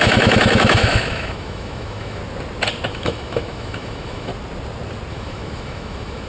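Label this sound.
dirt bike engine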